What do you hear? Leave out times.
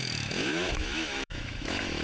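Yamaha SR500 single-cylinder four-stroke motorcycle engine being ridden, revving up and falling back again and again as the throttle opens and closes.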